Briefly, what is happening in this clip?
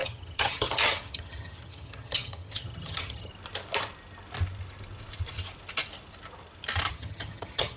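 Irregular sharp clicks and taps of a small screwdriver and screws working against an SSD's mounting bracket and a laptop's plastic drive bay as the drive's screws are fastened.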